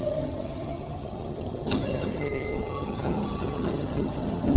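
Tokyu 9000-series electric train running between stations: a whine from the traction motor's inverter glides up in pitch at the start, over a steady rumble of wheels on rail, with a sharp click about two seconds in.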